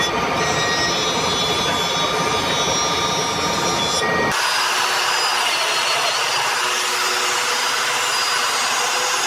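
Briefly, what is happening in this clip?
A thickness planer runs as walnut boards feed through it. It gives way to the steady hiss and high whine of a Festool Domino joiner cutting mortises in walnut, the whine dipping briefly several times.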